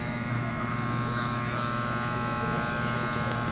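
Electric hair clippers buzzing steadily, starting suddenly just after the start.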